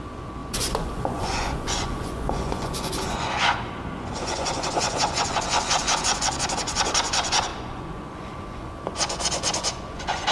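Bouts of scratching and rubbing strokes, the longest lasting about three seconds near the middle, over a faint steady high hum.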